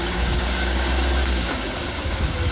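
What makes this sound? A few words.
diesel engine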